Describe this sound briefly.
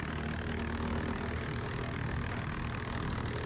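Diesel-engined wood chipper running at full revs, loud and steady with the rush of its spinning rotor.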